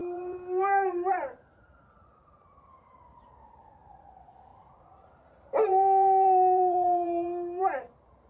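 Alaskan Malamute howling twice, each long, steady howl ending in a wavering break, in answer to a distant ambulance siren that wails faintly between the howls, slowly falling and then rising in pitch.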